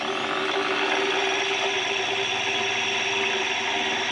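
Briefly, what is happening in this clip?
Corded electric drill starting up and running steadily at speed, its diamond core bit grinding a hole into wet glass.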